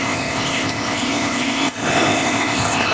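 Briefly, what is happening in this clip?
Kenwood electric hand mixer running, its beaters whipping cream in a glass bowl. The motor hum creeps slightly higher in pitch.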